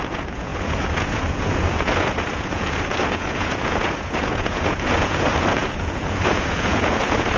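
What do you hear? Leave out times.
Heavy wind rushing over a helmet-mounted camera's microphone while riding at speed.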